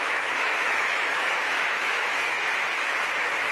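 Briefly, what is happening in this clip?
Many members of a parliament applauding together, a dense, even clapping held at a steady level.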